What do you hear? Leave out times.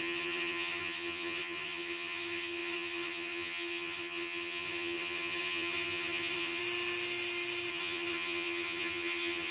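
Dremel rotary tool with a small abrasive grinding stone running at a steady high-pitched whine while it grinds down the top of an airsoft rifle's magazine latch. A hissing grind rides over the whine and shifts as the stone works the part.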